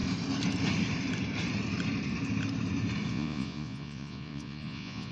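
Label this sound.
freight train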